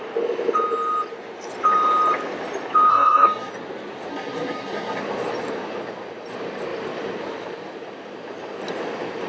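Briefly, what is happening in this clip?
Reverse-alarm beeping from a radio-controlled bulldozer model's sound module.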